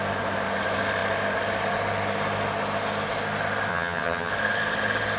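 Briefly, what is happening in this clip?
A narrow-gauge train's locomotive engine running steadily as the train pulls away.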